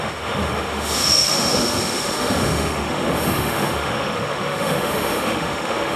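Queensland Rail electric train standing at the platform with a steady low hum and rumble. A brief high-pitched squeal starts about half a second in and lasts just over a second, falling slightly in pitch.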